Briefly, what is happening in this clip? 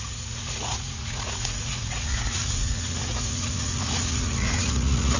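Hand sickle cutting through standing dry wheat stalks: repeated short cutting sounds and rustling of the straw, with a steady low hum underneath.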